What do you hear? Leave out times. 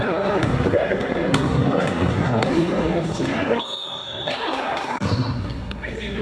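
Basketball dribbling and bouncing on a gym floor, with players' indistinct voices and calls echoing in a large hall.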